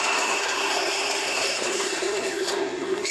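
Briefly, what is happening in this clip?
Wood lathe spinning a thin walnut spindle under a Vega duplicator's cutter: a steady motor hum beneath a continuous hiss of wood being shaved. The cut is fed slowly and lightly by hand.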